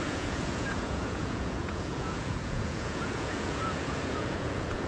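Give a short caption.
A river's rapids rushing steadily.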